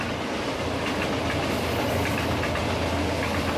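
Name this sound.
freight train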